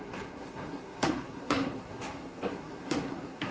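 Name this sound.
footsteps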